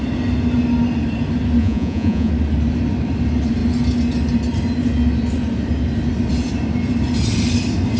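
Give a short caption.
Double-stack intermodal freight train cars rolling past at speed: a steady rumble and rattle of steel wheels on the rails.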